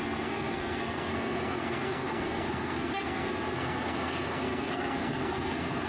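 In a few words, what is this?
excavator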